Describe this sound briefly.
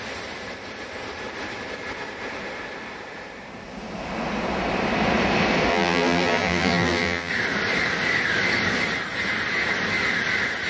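Tokaido Shinkansen bullet train passing close at speed: a steady, loud rush of wheels on rail and air.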